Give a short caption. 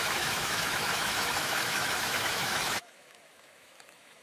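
Steady, dense hiss of falling rain.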